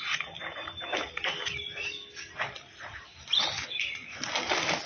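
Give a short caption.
Scattered light clicks and rustling, with a few short, high bird chirps in the background.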